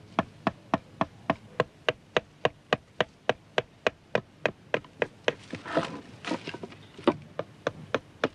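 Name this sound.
wood chopping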